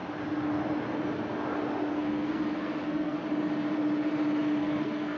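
Boeing 737-800's CFM56-7B turbofan engines at takeoff thrust as the jet lifts off and climbs out: a steady jet roar with a constant hum running through it, swelling a little midway.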